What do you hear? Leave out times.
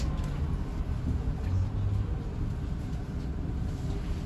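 Inside an Alexander Dennis Enviro400EV battery-electric double-decker bus: a steady low rumble with a faint even hum.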